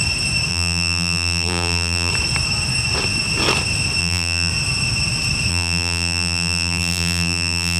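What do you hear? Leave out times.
A steady, high-pitched drone of insects, one unchanging whine, over a low outdoor rumble.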